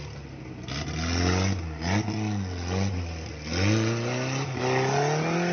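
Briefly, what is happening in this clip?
Suzuki Jimny off-road rig's engine revving hard under load as it climbs a steep muddy slope. The revs rise and fall a few times.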